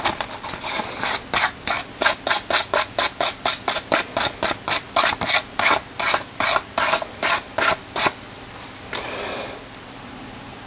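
Rapid back-and-forth rubbing strokes, about four a second, of an abrasive scuffing the clear plastic lens of a 5 mm LED to frost it and diffuse its light. The strokes stop about eight seconds in, followed by one faint brief rub.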